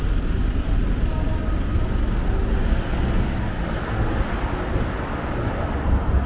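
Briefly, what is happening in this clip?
Road traffic passing alongside the sidewalk.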